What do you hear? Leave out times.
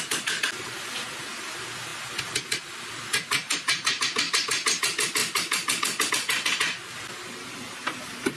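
Small hammer driving thin nails into a wooden box frame.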